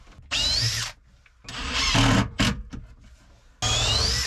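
Cordless impact driver driving screws into wood in three bursts, its motor whine rising as it spins up; the middle burst is the loudest.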